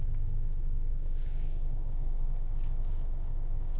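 Steady low rumble of a car's idling engine heard inside the cabin, with a few faint clicks over it.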